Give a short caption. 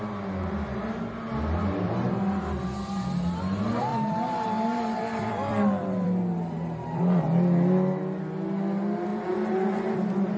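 Car engines revving hard as racing cars accelerate past, the engine note rising and falling in pitch as each one goes by.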